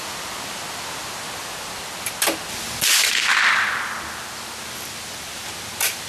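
A single gunshot: a sharp crack with an echo trailing off over about a second, a lighter click just before it. A few more light clicks come a few seconds later.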